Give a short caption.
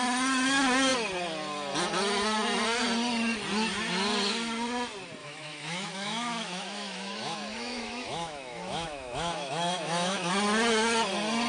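Small two-stroke petrol engine of a 1/5-scale HPI Baja-based RC car running under throttle.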